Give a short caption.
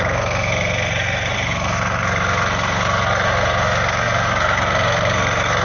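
Shrachi 6D3 power weeder's 6 HP single-cylinder diesel engine running steadily as its rotary tines work the soil between crop rows.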